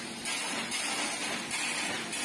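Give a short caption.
Carbon arc air gouging.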